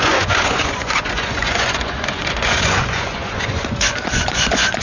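Latex twisting balloons being handled, rubbing and squeaking against each other, with scattered small clicks that come more often in the second half.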